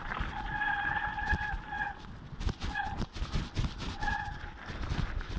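Mountain bike rolling downhill over a rough gravel track, with tyre rumble, rattling and wind on the microphone. The brakes squeal in steady high tones as the rider brakes, the longest from about half a second in for nearly two seconds, then twice more briefly.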